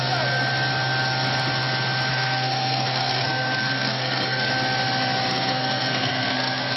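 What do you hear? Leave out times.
Walinga UltraVeyor UV60 pneumatic grain conveyor, driven by a 50 hp motor, running steadily under load as seed grain is fed into its intake hopper. The sound is a loud, even drone with a steady whine on top.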